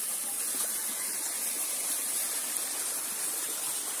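A small rocky stream spilling down a little cascade, its water rushing steadily over the stones.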